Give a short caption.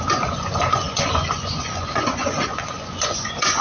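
Metal spoon stirring thick chicken curry in a rice cooker's metal inner pot: wet squelching of the sauce, with the spoon knocking against the pot.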